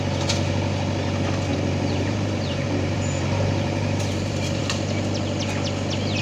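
Steady low hum of diesel engines running: a JCB 3DX backhoe loader working its loader arm and bucket over the trolley, and the Swaraj 744 FE tractor's three-cylinder diesel.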